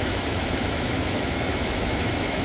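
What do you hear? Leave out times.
Steady, loud rushing noise of a seafood processing line: water spraying from overhead nozzles onto crab baskets on a stainless-steel conveyor, with machinery running under it. A faint steady high whine runs through it.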